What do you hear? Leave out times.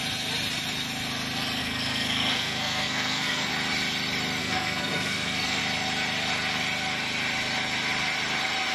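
Belt-driven circular sawmill blade, powered by a small gasoline engine, running steadily under load as it rips a log lengthwise into boards. The blade wobbles, not centred on its shaft.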